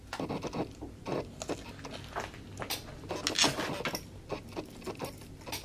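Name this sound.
plastic wrapper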